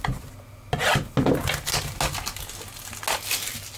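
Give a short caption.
Cardboard trading-card packaging being handled and opened by hand: a run of short scrapes, rubs and tearing rustles.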